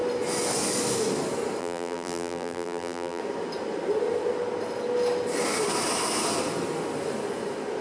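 Motors of a row of LED moving-head lights whirring as the heads pan and tilt together, over a steady hum. A whine glides up, holds and drops back twice, and two stretches of hiss come near the start and again past the middle.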